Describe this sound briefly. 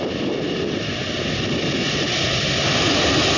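Boeing 767-300ER twin-engine jet airliner's turbofan engines at take-off power during its take-off roll.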